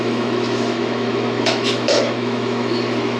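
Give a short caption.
Steady electrical hum in a small tiled bathroom.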